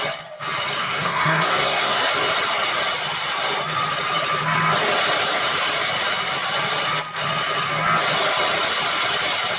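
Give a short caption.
Proxxon PD 250/e mini lathe running while a boring bar cuts a pocket in a 42CrMo4 steel disc: a steady motor whine with cutting noise. There are a few brief dropouts, and the tone changes abruptly several times.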